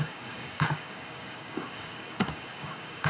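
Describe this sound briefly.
Computer mouse clicks.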